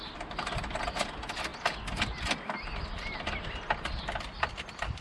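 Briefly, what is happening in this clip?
Screwdriver and hard plastic centre-console parts clicking and tapping as screws are worked out of the console trim: many short, irregular clicks.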